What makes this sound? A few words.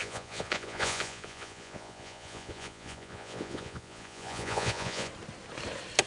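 zipper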